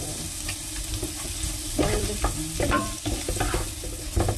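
Sliced onions sizzling in oil in a nonstick frying pan, stirred with a wooden spatula that scrapes and knocks against the pan at irregular intervals over a steady frying hiss.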